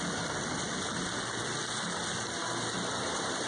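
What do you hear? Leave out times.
Foam-jet fountain nozzles running, their aerated water columns splashing steadily back into the pool with a constant rushing, spattering noise.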